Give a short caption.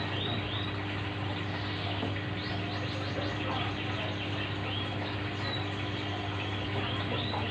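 Aquarium air stone bubbling steadily over a low steady hum, with small birds chirping repeatedly in quick runs of short notes in the background.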